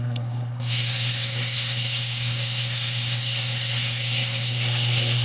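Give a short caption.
Sandpaper hissing against a monkey puzzle wood vase spinning on a Jet mini lathe, over the lathe motor's steady hum.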